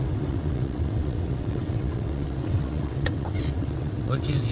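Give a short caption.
Steady low rumble of a vehicle's engine and tyres heard from inside the cabin while driving on a rough, wet road, with a few sharp clicks and knocks as it goes.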